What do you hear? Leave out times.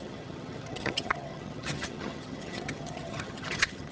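Small kitchen handling sounds during bread-making: scattered light clicks and taps over a steady low hiss.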